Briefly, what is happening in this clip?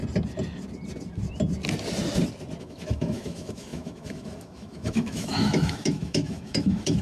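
Rubbing and rustling with scattered small clicks and knocks as a foam roller presses a self-adhesive sound-deadening pad onto the inside of a car door's outer metal skin, reached through the door behind its foam vapour membrane.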